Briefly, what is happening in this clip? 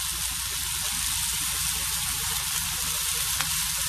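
Carrots, mushrooms and garlic sizzling in oil in a frying pan with a steady hiss while a silicone spatula stirs them.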